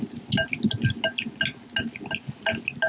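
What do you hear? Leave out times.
Whisk stirring runny slime in a glass bowl.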